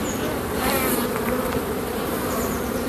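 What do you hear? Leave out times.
Honeybee colony buzzing steadily from an opened hive during a frame inspection, a wavering low hum.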